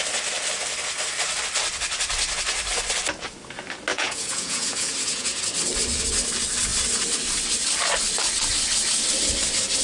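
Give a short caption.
Detailing brushes scrubbing degreaser foam over an engine bay's plastic covers and hoses: a steady scratchy rubbing.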